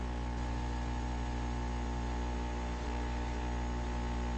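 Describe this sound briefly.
Brushless electric motor and 7x4 propeller of an FPV model plane running steadily at cruise throttle: a constant hum with a high whine over hiss.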